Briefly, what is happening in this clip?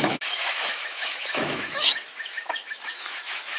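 Baby chicks peeping over and over in short high chirps.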